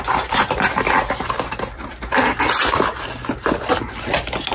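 A small cardboard perfume box being opened and handled: irregular rustling, scraping and crinkling of card and paper, loudest about two to three seconds in.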